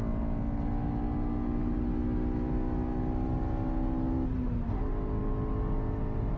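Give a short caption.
Honda S2000 four-cylinder engine with a Berk high-flow catalytic converter.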